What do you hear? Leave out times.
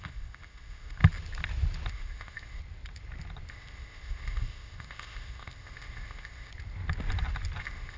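Skis swishing through deep powder snow, heard on a pole-held camera as a steady low rumble with a hiss that swells and fades with each turn. Sharp knocks from the pole and camera mount come now and then.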